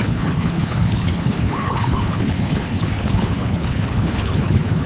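Puppies lapping milk from a shallow tin lid: faint, steady wet lapping and slurping, with a few faint short chirps.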